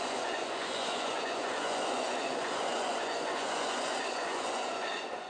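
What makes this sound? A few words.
passenger train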